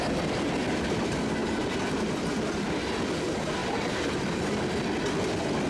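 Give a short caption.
Freight train of loaded trash gondola cars rolling past close by, the steel wheels running steadily over the rails.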